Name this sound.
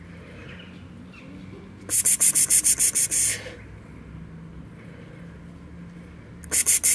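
human voice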